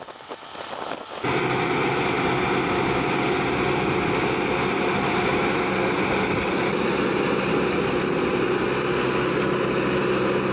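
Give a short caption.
Tractor engines running steadily as they pull soil bed-forming implements through a field, heard in a series of clips that change abruptly several times.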